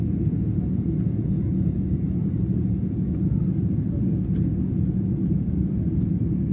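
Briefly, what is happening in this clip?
Jet airliner cabin noise shortly after takeoff: the steady low rumble of the engines and airflow heard from a window seat, with a faint steady tone above it.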